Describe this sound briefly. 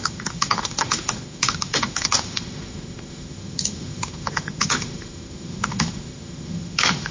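Typing on a computer keyboard: irregular runs of keystrokes broken by short pauses.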